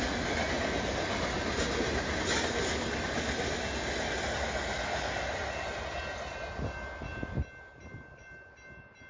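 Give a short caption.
Freight train of tank cars rolling past: a steady rumble with the clatter of wheels over the rail joints.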